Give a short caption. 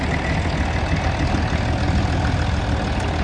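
Vintage vehicle engines running: a steam traction engine moves off while a low engine hum runs underneath.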